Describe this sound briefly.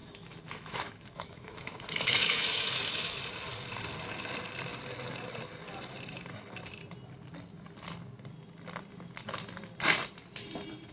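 Whole black peppercorns being poured into a small plastic spice jar.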